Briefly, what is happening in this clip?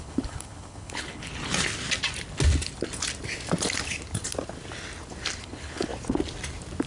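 Footsteps crunching through snow in several short spells, among scattered small clicks and knocks, with a couple of heavier thuds.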